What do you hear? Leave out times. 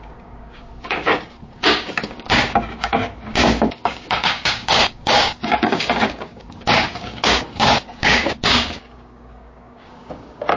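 3D-printed PLA enclosure parts being fitted together by hand: repeated plastic clicks, taps and knocks as clips snap onto the buckets and panels.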